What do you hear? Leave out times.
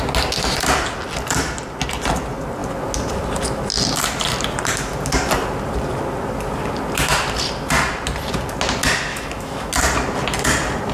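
Knife cutting and cracking through a crayfish tail's shell on a plastic cutting board: a run of sharp, irregular cracks and clicks.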